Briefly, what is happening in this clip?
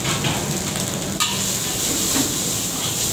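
Rice frying in a large black wok, sizzling steadily while a metal spatula scrapes and tosses it in rapid strokes against the pan.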